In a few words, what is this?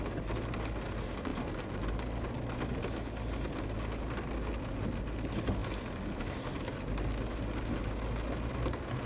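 jeep engine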